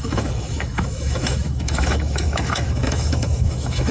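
Scattered light clicks and taps of hands and tools working on parts in a car's engine bay, over a steady low hum.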